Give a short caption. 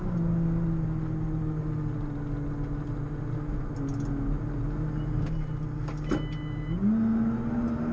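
JCB Fastrac 4220 tractor's six-cylinder diesel engine working under load while plowing snow.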